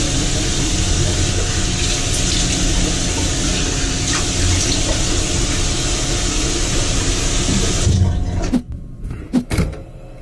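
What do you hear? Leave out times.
A low rumble with a few knocks.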